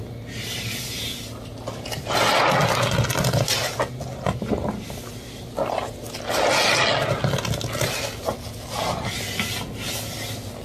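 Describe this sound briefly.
Gloved hands squeezing and kneading wet, foamy Gain laundry-detergent paste in a plastic tub.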